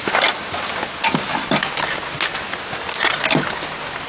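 Wood fire crackling, with about six sharp, irregular pops as the burning wood throws sparks.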